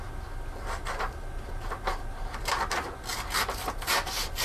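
3D-printed plastic scissors cutting a sheet of paper: short rasping snips, a few at first and then closer together from about halfway. It is a rough cut, with the blades partly tearing the paper rather than slicing it cleanly.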